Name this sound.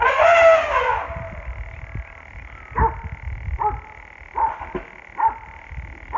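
dog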